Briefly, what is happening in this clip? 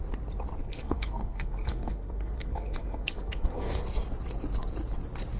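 A person chewing and smacking on spicy braised fish, with many small wet clicks of the lips and mouth.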